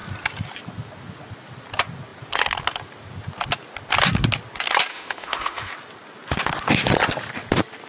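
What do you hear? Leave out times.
KTW Ithaca M37 sawed-off spring airsoft pump shotgun being handled, pumped and fired: sharp mechanical clacks of the pump action and the snap of each shot.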